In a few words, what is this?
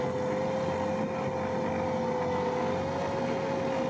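car engine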